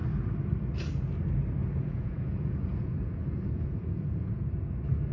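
Steady road and engine rumble inside the cabin of a moving car, with a single sharp click about half a second in.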